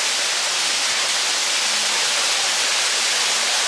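Waterfall rushing steadily, an even unbroken wash of falling water.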